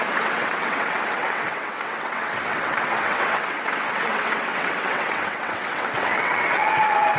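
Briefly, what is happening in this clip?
A roomful of people applauding.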